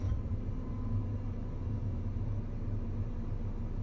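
Electric Cat 320 Z-Line excavator's electric motor and hydraulic pump running under load, heard from inside the cab as a steady low rumble. A higher whine cuts off just after the start.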